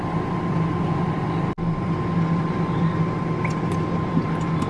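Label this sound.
machine hum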